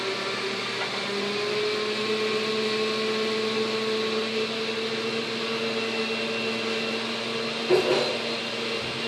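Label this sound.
motor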